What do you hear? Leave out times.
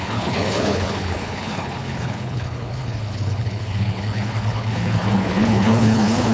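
Several demolition derby cars' engines running and revving at once, their pitch rising and falling as the drivers rev.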